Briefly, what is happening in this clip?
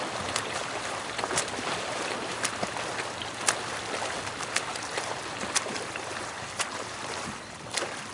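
Swimmers splashing through freestyle laps in a pool: a steady wash of churning water.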